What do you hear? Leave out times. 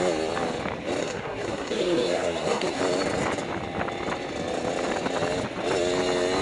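Dirt bike engine running hard, its pitch rising and falling again and again as the throttle is worked and gears change.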